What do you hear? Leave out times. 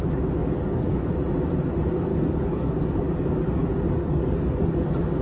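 Steady cabin noise inside an Airbus A321 in flight: its twin jet engines and the airflow past the fuselage make a constant low rumble with a steady hum.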